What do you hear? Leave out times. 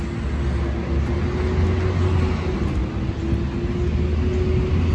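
A vehicle approaching.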